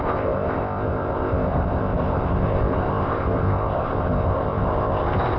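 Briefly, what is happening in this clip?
Wind noise on the microphone over the steady wash of surf running up the sand.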